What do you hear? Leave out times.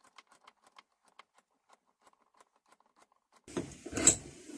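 A vintage Record bench vise's steel main screw being wound out of its jaw by hand. Faint light ticks.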